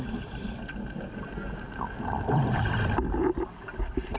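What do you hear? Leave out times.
Underwater sound of a diver breathing at depth.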